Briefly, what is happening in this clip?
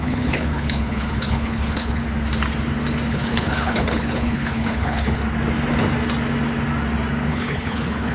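Steady drone of a machine engine running, with scattered light metallic clicks and taps from steel rebar being handled.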